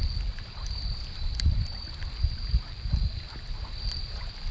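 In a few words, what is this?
wind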